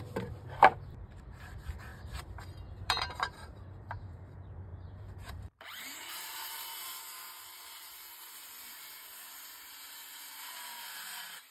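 Scattered knocks and taps as plywood is handled on concrete, then a Ryobi circular saw spins up and cuts through a plywood sheet for about six seconds, cutting off suddenly.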